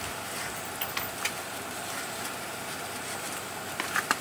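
A few light clicks and taps over a steady faint hiss as an oil drain plug is threaded back into the oil pan by hand: a couple about a second in and a small cluster near the end.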